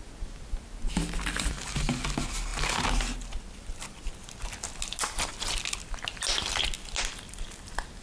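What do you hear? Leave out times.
Hands kneading, stretching and squeezing clear slime mixed with glitter and crushed make-up: faint sticky crackling and clicking.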